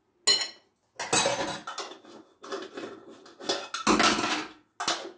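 Metal teaspoon clinking against a small glass salt jar and a glass mixing bowl as salt is measured out: a ringing clink just under half a second in, then a series of clatters, the loudest a heavier knock about three and a half seconds in.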